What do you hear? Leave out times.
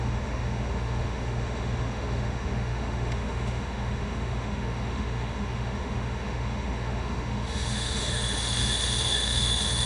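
A steady low hum runs under everything.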